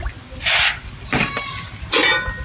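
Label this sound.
pot lid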